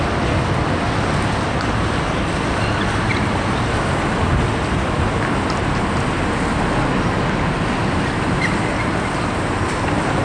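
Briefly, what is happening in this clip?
Steady low rumble of outdoor harbourside ambience with distant traffic hum, and a few faint ticks. No single event stands out.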